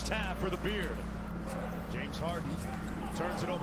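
Basketball game broadcast audio: a commentator's voice, quieter than the talk around it, with a ball bouncing on a hardwood court, over a steady low hum.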